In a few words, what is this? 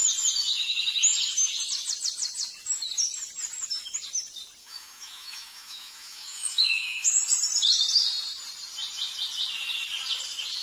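bird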